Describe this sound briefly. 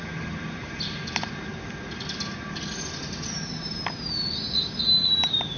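Electric-bike rear hub motor whining as it runs.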